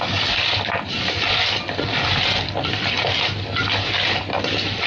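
A hand mixing chopped potato, bell peppers, onion and spices in a metal pan: repeated wet swishing strokes, about one a second, with light clicks of the food against the pan.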